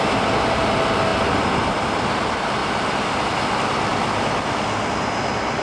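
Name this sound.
heavy machinery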